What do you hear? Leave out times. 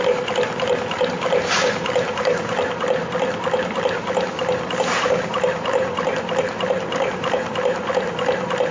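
Homemade Stirling engine running.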